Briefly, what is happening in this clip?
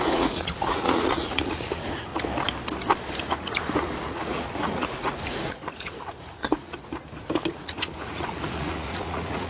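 Several people eating close to the microphone: chewing and slurping soup, with chopsticks and spoons clicking against ceramic bowls.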